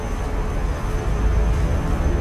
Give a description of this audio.
(Tunnel, Pipe structure, Monday, binaurals)